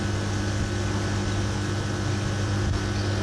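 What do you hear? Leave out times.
Aquarium air pump humming steadily, with a hiss from the air-stone bubble curtains.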